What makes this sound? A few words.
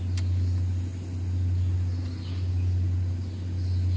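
engine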